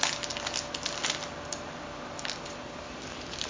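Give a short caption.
Plastic snack bag of pizza crackers being torn open and handled: a string of sharp crinkles and crackles.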